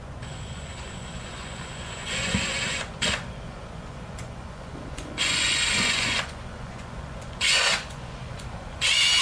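Kobalt 24-volt cordless drill spinning oil pan bolts in through a long socket extension, running in four short bursts of about a second or less, the last the loudest.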